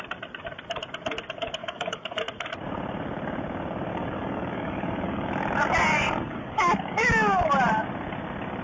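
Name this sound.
motorcycle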